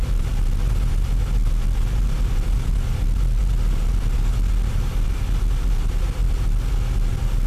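Steady low rumble of a car's engine and tyres heard from inside the cabin while driving on a snow-covered road.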